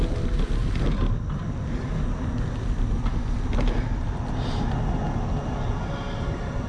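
Wind buffeting the microphone and bicycle tyres rolling over asphalt while riding at speed, a steady low rushing rumble. A short high tone sounds near the end.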